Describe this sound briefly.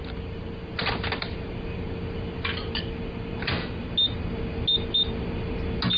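Clicks and knocks of a microwave oven being handled and its buttons pressed.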